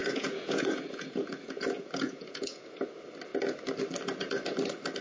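Irregular small clicks, taps and scrapes of plastic and metal parts as hands handle and work at the front of a partly disassembled film SLR camera body.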